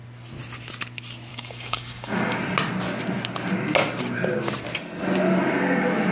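Kitchen handling of a plastic spice shaker: two sharp clicks a little over a second apart, then faint steady noise as garlic powder is shaken into a pot of simmering tomato sauce.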